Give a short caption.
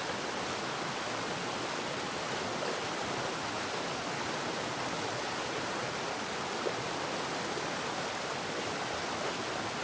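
Water falling underground at a rapid rate, a steady unbroken rushing.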